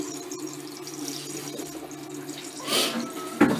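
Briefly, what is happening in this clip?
A thin stream of water running from a sink faucet into the basin, trickling and dripping steadily.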